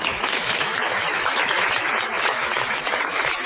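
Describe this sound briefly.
Audience applauding.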